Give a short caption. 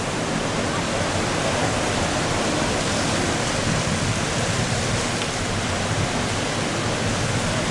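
Walt Disney World monorail passing overhead on its concrete beam.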